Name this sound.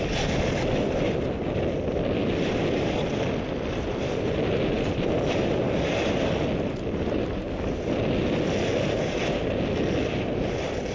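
skiing wind noise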